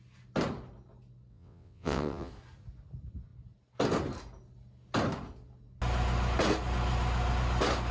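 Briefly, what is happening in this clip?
Freshly sawn pine boards and timbers being knocked and dropped onto the mill bed and a pile.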